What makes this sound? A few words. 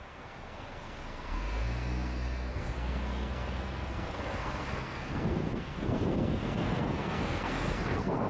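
truck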